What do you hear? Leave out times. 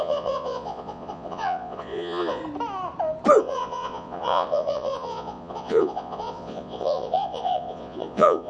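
A woman laughing hard and high-pitched in long runs of giggles.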